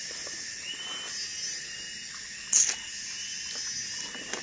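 Steady high insect chorus, with a few faint clicks and one sharp crack about three seconds in.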